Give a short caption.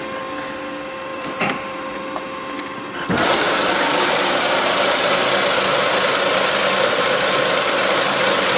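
1978 Kasto PBA 320/460 AV automatic horizontal bandsaw running with a steady hum and a few sharp clicks and knocks.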